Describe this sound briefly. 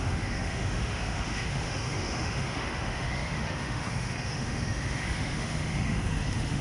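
Road traffic at a city intersection: cars and a pickup truck driving past, a steady rush of engine and tyre noise.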